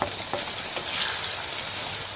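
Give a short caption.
Sauce bubbling and sizzling in a wok around pieces of chicken and vegetables as it cooks down to thicken, with a wooden spatula stirring through it. Short clicks and taps come at irregular moments over a steady hiss.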